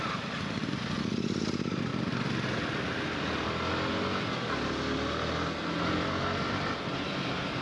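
Sport motorcycle engine running under way over rough ground, its engine note rising and falling.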